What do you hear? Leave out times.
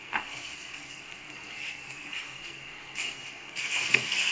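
Glasses and ice cubes being handled: a couple of sharp knocks.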